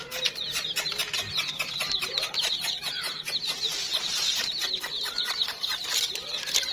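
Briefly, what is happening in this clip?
A flock of young chicks peeping without a break, a dense chorus of short high cheeps.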